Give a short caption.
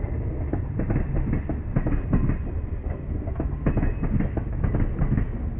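Indian Railways ICF passenger coaches rolling past, their wheels clattering over the rail joints in a repeating clickety-clack over a steady low rumble.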